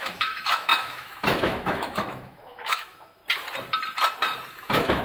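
Mechanical power press with a 2D transfer system running: repeated sharp metallic clanks and clinks as the press strokes and the transfer moves small stamped metal cups between die stations, in a cycle that repeats every couple of seconds.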